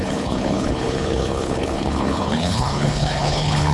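Two-stroke gasoline chainsaw running at a steady idle, then revved up about two-thirds of the way through, its pitch rising quickly and holding at the higher speed.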